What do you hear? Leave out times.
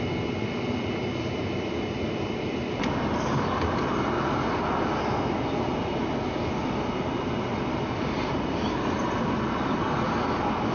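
Steady outdoor rumble and hiss.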